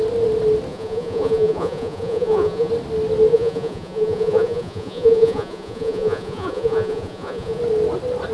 You can hear birds singing, frogs croaking and the sounds of other living creatures in the swamp pond.
30 May, 16:30